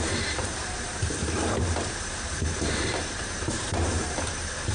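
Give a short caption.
Wooden spoon stirring a thick sesame and hazelnut paste in an aluminium pot.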